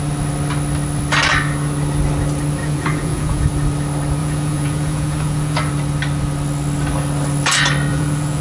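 Metal parts of a solar-tracker frame clinking and knocking together as they are handled and fitted. There are two louder knocks, about one and a half seconds in and about seven and a half seconds in, and a few lighter ticks between, over a steady low hum.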